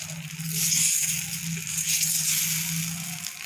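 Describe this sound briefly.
Moong dal batter sizzling on a hot heavy plain tawa as a steel ladle spreads it in circles, the ladle scraping over the pan in swelling strokes.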